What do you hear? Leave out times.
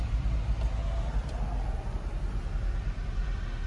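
Steady low rumble of a Chevy Silverado pickup's engine and tyres heard from inside the cab while it rolls slowly.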